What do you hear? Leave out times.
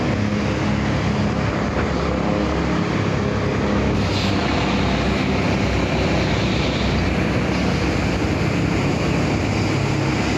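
Mandakini river rapids rushing through a narrow rock gorge.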